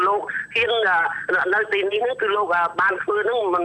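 Speech only: a voice talking almost without a break.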